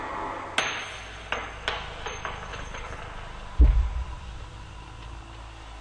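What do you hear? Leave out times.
A series of sharp impact sounds.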